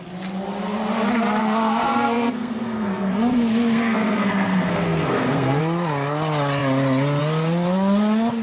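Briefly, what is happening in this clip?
Rally car engines at full throttle through tight corners, one car after another. Each engine revs up and drops back sharply with every gear change and lift-off, and each clip cuts off abruptly. The first clip is a Renault 5 GT Turbo.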